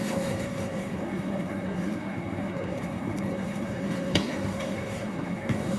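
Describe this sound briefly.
Cooking utensils knocking and scraping against a cooking pot.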